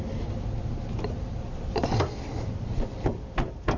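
Short metallic clicks and knocks, several in quick succession in the second half, from a deck tension spring and rod being worked onto the mower deck linkage by hand, over a steady low rumble.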